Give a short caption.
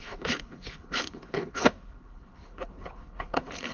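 Hand ratchet clicking in quick runs of strokes as screws on the engine-bay air-box cover are loosened.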